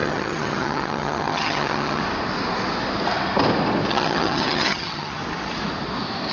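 Ice hockey skates scraping and carving on the ice during close play by the net, with a louder stretch about three seconds in.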